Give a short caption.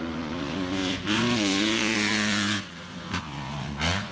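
Several motocross dirt bikes racing around the track, their engines revving hard, the pitch climbing and dropping over and over as riders open and close the throttle through corners and jumps.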